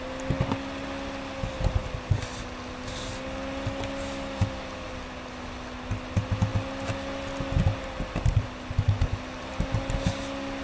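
Typing on a computer keyboard: irregular clusters of dull taps, with a firmer keystroke near the end as the search is entered, over a steady machine hum.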